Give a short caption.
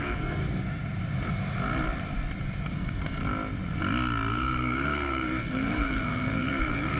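Motocross dirt bike engine heard from the bike itself as it is ridden round the track, its pitch rising and falling over and over as the throttle is worked and gears change, with wind and rushing noise over it.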